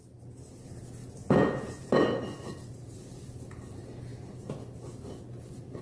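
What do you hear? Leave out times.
Stainless steel stand-mixer bowl being handled and scraped with a spatula.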